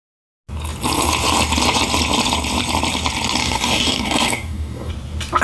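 A man taking one long, noisy slurping sip from a mug, lasting about four seconds after a moment of silence. A short, loud sound follows near the end.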